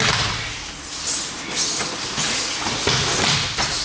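Thrown aikido partners landing on the dojo mats in breakfalls: one loud thud just after the start and several more near the end.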